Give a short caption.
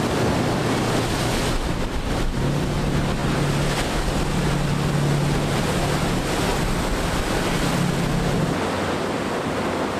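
Waves and wind noise with the steady low hum of large fishing boats' engines passing through choppy water.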